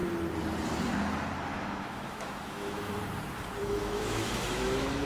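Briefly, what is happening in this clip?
Ferrari 488 Pista's twin-turbo V8 accelerating hard.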